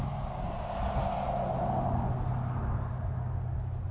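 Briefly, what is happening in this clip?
A motor vehicle passing by.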